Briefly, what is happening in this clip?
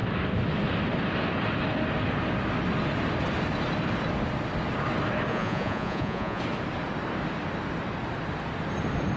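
Jet engine roar of a Boeing 787-9 climbing out after takeoff, fading slowly as it draws away.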